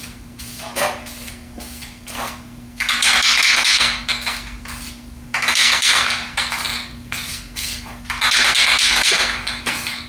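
Aerosol spray paint can hissing in three bursts of a second or so each, sprayed onto canvas, with faint short ticks in between over a low steady hum.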